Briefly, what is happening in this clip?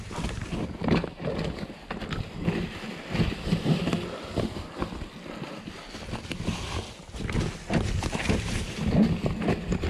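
Mountain bike rattling and knocking as it rolls down a rough, rocky forest trail, tyres running over stones and dry leaf litter.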